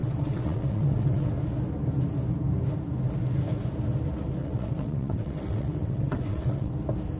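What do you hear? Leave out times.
Wooden spatula stirring peanuts through bubbling brown-sugar syrup in a stainless steel saucepan, with a few sharp knocks of the spatula against the pan, over a steady low hum.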